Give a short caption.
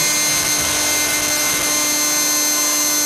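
Electric motor and propeller of an FPV RC plane running at high throttle, drawing about 50 amps in a climb: a loud, steady whine that holds one pitch.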